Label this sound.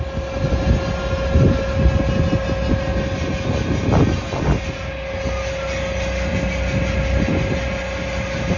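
hydraulic crane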